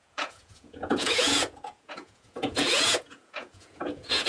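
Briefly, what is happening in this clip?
A cordless drill drives screws through a faceplate into a wooden lathe blank in about four short bursts.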